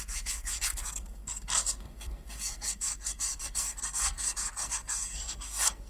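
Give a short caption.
Sandpaper rubbed in quick back-and-forth strokes around the inner edge of a black metal filter ring, taking its bore out a little at a time for a tight fit.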